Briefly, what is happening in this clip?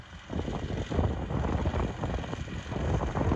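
Narrow-gauge diesel locomotive hauling a carriage past at close range: the engine running and the wheels rattling on the track.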